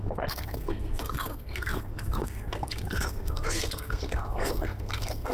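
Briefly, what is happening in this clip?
Close-miked chewing and biting of blood sausage: a dense, irregular run of wet clicks and smacks, along with the sausage being torn apart by gloved hands.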